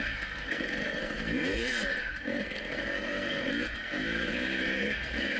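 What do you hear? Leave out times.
2018 KTM EXC 300 TPI's single-cylinder two-stroke engine revving up and down over and over as the dirt bike is ridden, with a couple of sharp knocks along the way.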